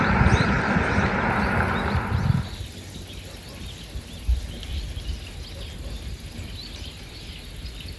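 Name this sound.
outdoor ambience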